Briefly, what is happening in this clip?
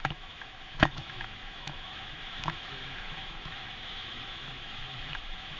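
Steady road and wind noise from a bicycle riding through traffic, broken by frequent small clicks and knocks from bumps in the road.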